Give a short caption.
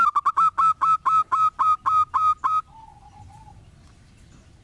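Zebra dove singing.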